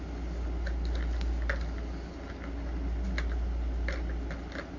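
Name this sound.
cat toy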